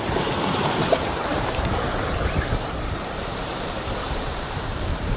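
Waves breaking and washing over shoreline rocks, with wind buffeting the microphone.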